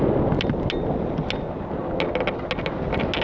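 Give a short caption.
Skis running down a firm snow slope, heard from a helmet-mounted camera: a steady rush of wind on the microphone and skis on snow, broken by frequent sharp crackling clicks.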